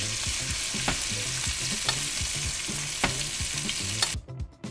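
Hot butter sizzling in a frying pan as a tomahawk steak is basted with a spoon, with a few sharp ticks from the spoon and spatters. The sizzle cuts off about four seconds in.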